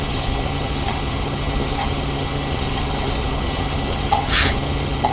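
Steady low electrical mains hum in the recording chain. A few faint clicks sit on top, with one brief, louder noisy puff about four and a half seconds in.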